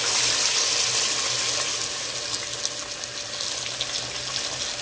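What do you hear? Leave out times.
Hot, just-boiled water pouring in a steady stream into a pressure cooker of fried mutton and masala, splashing into the gravy.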